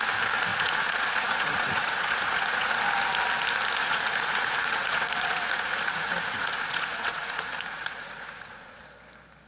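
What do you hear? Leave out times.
A large audience applauding.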